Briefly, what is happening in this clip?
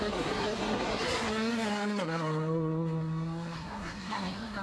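Rally cars at full speed on a loose gravel stage, engines revving hard and shifting up and down, the note climbing and falling repeatedly as they pass.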